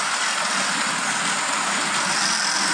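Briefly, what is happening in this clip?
HO scale model freight train running on the track: a steady whir of the locomotive motors and rolling cars.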